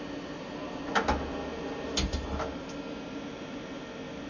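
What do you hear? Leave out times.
Leadwell CNC lathe running with a steady hum while its tool turret slide traverses.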